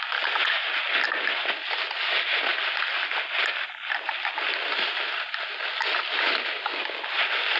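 Close crinkling and rustling of crumpled white wrapping handled around a metal combination padlock, with many small sharp clicks and taps scattered through it.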